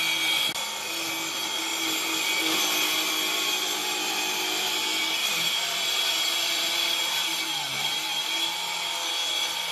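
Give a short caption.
Electric power tool working wood.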